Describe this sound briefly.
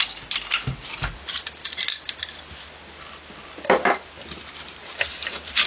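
Plastic housing parts of a Dyson V10 cordless vacuum being handled and pulled apart by hand: irregular sharp clicks, taps and light rattles of hard plastic.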